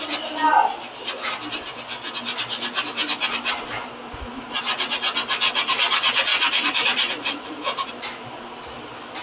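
Paintbrush bristles scratching on canvas in quick, repeated short strokes, several a second, as palm fronds are painted. The strokes come in two runs with a short pause about three and a half seconds in, and die away near the end.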